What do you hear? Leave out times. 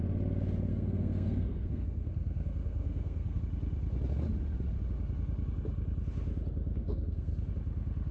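Argo amphibious ATV engine running steadily while the machine is driven over a rough, muddy trail.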